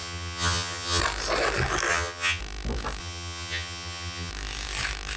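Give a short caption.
Cardboard packaging and a paper guide being handled on a table.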